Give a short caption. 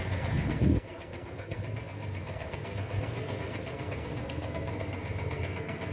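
Motor and drive of a large industrial drum washing machine running with a steady mechanical hum.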